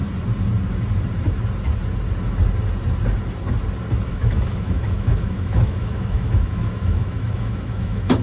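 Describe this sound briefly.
Ride-on mini train running along its track, heard from inside its cab: a steady low rumble.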